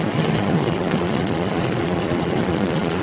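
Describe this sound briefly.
Storm wind rushing over the microphone in a loud, steady roar.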